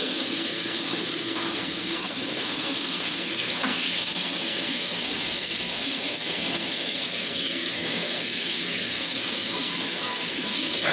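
Steady rushing of water running, as from a kitchen tap, cutting off about a second before the end.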